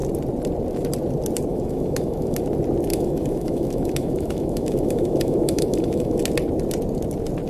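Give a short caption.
Wood fire crackling in a fireplace.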